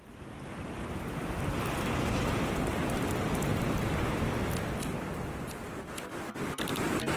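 Wind buffeting the microphone: a steady low rushing rumble that fades in at the start, with a few short crackles near the end.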